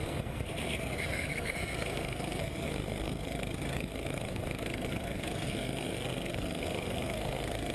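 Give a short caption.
Go-kart engine running hard from the driver's seat, its pitch rising and falling as the kart accelerates and slows through the corners.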